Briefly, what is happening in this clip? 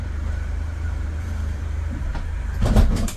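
Cabin noise of a Mercedes-Benz Sprinter City 45 minibus on the move: a steady low rumble of engine and tyres, with light interior rattles and clicks.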